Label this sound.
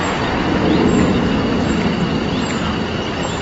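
bird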